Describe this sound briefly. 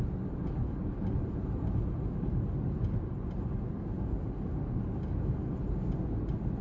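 Road noise inside a moving car: a steady low rumble of tyres and engine at cruising speed, heard from the cabin.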